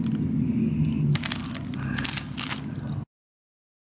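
Cellophane gift wrap crinkling and crackling as it is handled, with several sharp crackles in the second half. The sound cuts off abruptly about three seconds in.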